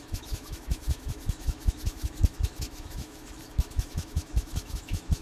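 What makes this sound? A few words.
brush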